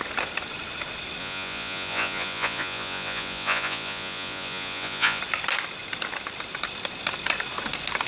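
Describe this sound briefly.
Irregular plastic clicks and knocks of Lego bricks and plates being handled, pulled apart and fitted together.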